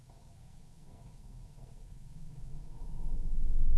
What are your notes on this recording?
Windy day. Three flagpoles at monument. Drone of a single pole captured with geophone.